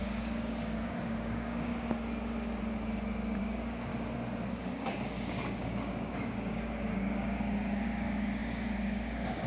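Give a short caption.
Excavator's diesel engine running steadily, with a handful of brief knocks over it.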